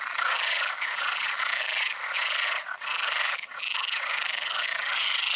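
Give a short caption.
A chorus of Iberian water frogs (Perez's frogs) croaking, with many rasping calls overlapping and repeating without a break.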